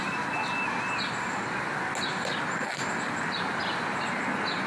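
Outdoor ambience with small birds chirping over and over against a steady hiss. A little past two seconds in come three sharp clicks, the last and loudest just before three seconds.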